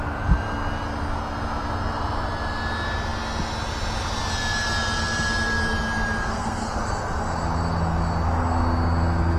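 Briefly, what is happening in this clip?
Twin propeller engines of a radio-controlled model airliner running steadily in flight.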